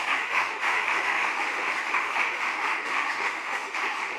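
Audience applauding at the end of a lecture: many hands clapping, dense and steady.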